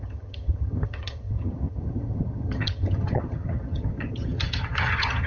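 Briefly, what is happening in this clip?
A kitten playing on a wooden cat toy with a sisal scratching post.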